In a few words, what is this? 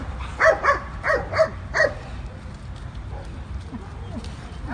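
dog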